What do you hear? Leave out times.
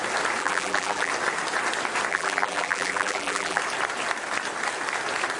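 Audience applauding steadily.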